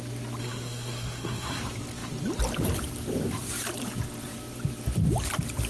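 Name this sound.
water splashing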